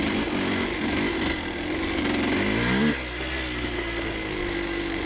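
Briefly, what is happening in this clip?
1986 Kawasaki KDX200's single-cylinder two-stroke engine running under way, its note rising and falling over and over as the throttle is rolled on and off.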